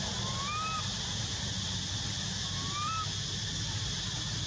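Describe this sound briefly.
Baby macaque giving short rising whimpering cries, four in all.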